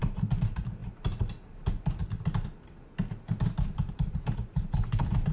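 Typing on a computer keyboard: a quick, uneven run of key clicks, with a brief lull about three seconds in.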